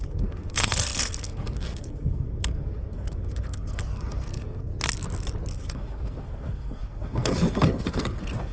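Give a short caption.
Fishing tackle being handled: irregular metallic clicks and rattles from a lip gripper, pliers and the lure's hooks while a small fish is unhooked, over a steady low rumble.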